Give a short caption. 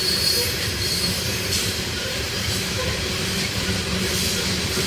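Coal hopper cars of a freight train rolling past: steel wheels rumbling and clacking on the rails, with a high wheel squeal now and then.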